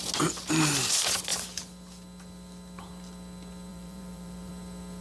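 Sheets of paper rustling and being shuffled close to a desk microphone for about the first two seconds, then a steady electrical hum.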